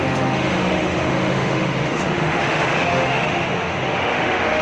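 Passing road traffic: vehicle engines making a steady low hum under a wash of road noise, swelling a little about three seconds in.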